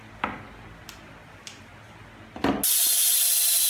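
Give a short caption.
A couple of light wooden knocks.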